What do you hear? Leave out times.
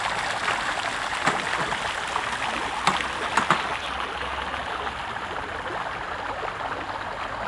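Fountain jets splashing into a basin: a steady rush of falling water with a few small clicks.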